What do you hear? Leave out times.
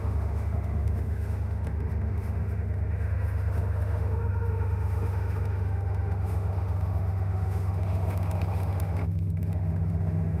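Redcat Gen 8 RC rock crawler's electric motor and gearbox whining, the pitch rising and falling with the throttle as it climbs over rocks, over a steady low rumble of traffic.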